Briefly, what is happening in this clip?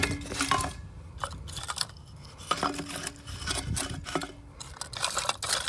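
Split wooden kindling sticks clattering and knocking against the steel feed chamber of a rocket stove as they are dropped in, a run of sharp knocks and clinks, some ringing briefly.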